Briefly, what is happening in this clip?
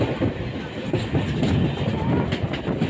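Passenger train running along the line, heard from inside a coach at the window: a steady rumble with a dense, irregular clatter of wheels on the rails.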